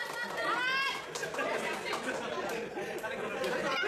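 Indistinct chatter of several people talking over each other, with one voice rising in pitch about a second in.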